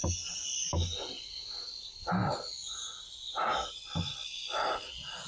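Rattlesnake rattling: a steady, high dry buzz from its tail, the sign of a defensive, agitated snake. Over it come several short, louder rustling noises.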